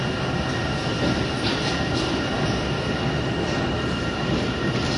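1995 KONE inclined traction elevator car travelling along its incline: a steady rumble with a constant hum.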